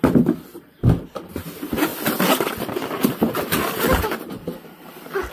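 Polystyrene foam packing blocks around a new sewing machine being pulled out of a cardboard box: two knocks in the first second or so, then a couple of seconds of foam rubbing and scraping against cardboard and plastic wrap.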